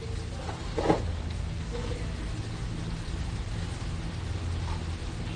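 A steady low hum, with one short knock about half a second in.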